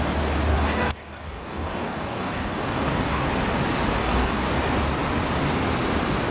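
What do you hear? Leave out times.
Dense city street traffic noise: a steady roar of passing vehicles.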